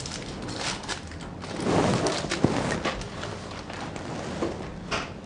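Paper rustling and soft handling noises, with a newspaper being lifted and rustled near the end.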